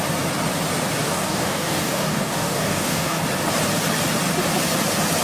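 A steady low roar: a large jet of water gushing from a discharge pipe on a rig truck, with the truck's heavy machinery running.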